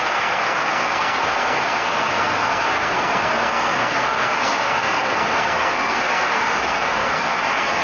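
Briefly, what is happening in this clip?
Steady engine and road noise of AEC Routemaster double-decker buses driving past one after another.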